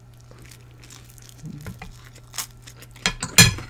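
Close-miked eating sounds: faint scrapes and clinks of cutlery on a plate, then a few sharp clicks near the end, the loudest about three and a half seconds in.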